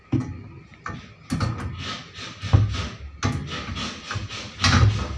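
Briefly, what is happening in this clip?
Chrome wire basket being fitted onto the metal frame of a magic corner pull-out unit.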